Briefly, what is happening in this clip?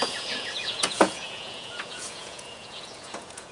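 Sharp knocks of a hand striking a truck's vinyl-covered inner door trim panel to drive its push-in clips into their holes.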